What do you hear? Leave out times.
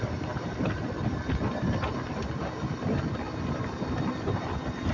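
Small four-stroke Phatmoto engine on a motorized bicycle running steadily at cruising speed, a constant hum under a heavy rush of wind and road noise.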